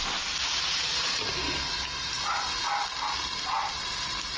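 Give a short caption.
Sliced tomatoes and onion frying in oil in an aluminium wok.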